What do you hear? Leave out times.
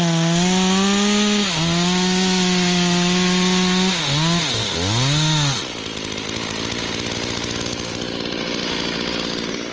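Gas chainsaw cutting through a tree trunk at full throttle, its pitch dipping and recovering as the chain loads in the wood.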